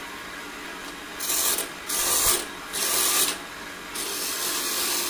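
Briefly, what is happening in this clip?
Wood lathe spinning a hard mastic-wood goblet blank while a hand-held turning tool cuts the outside of the stem.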